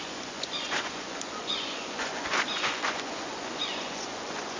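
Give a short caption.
A frog calling.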